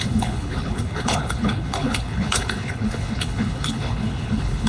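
Metal spoons clicking against ceramic rice bowls in a handful of sharp, separate clicks, with quiet chewing between them.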